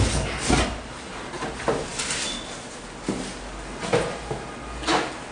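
Handling noise from a pair of sneakers being picked up, turned and set down on a cardboard shoebox: a series of soft knocks and rustles at irregular intervals.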